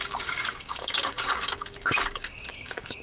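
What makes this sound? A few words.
food pouring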